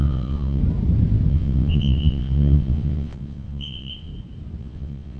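Wind buffeting the microphone, then two short blasts of a referee's whistle, the first about one and a half seconds in and the second about three and a half seconds in.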